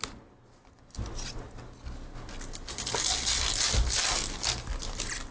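A 2024 Topps Chrome UFC hobby pack wrapper being torn open and crinkled by hand. The rustling starts after a short quiet, is loudest partway through, then trails off into softer rustles.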